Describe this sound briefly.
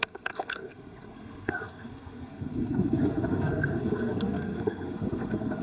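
Scuba regulator breathing heard underwater: short hisses of inhaled air and long stretches of gurgling exhaled bubbles.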